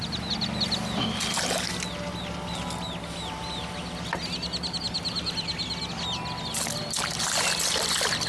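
A hooked striper splashing and thrashing at the surface beside a kayak as it is reeled in, with several splashes in the last couple of seconds, the loudest near the end. Underneath runs a steady low hum and a fast string of high chirps.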